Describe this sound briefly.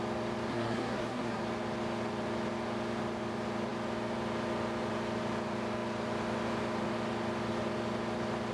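Old circular sawmill running between cuts: the big circular saw blade spins free and the belt-driven mill hums steadily with several held tones.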